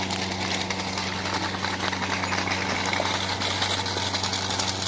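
Seaplane's propeller engine droning steadily far overhead, a low even hum under a steady hiss.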